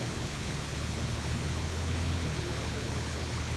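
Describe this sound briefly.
Waterfall pouring down a steep rock face, a steady rush of falling water.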